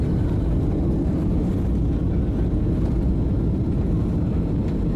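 Cabin noise of a Boeing 757-200 landing: a loud, steady low rumble of engines, airflow and wheels on the runway, heard from a seat over the wing as the aircraft touches down and its ground spoilers deploy.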